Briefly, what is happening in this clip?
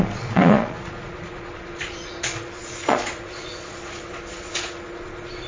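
Tripod legs being extended.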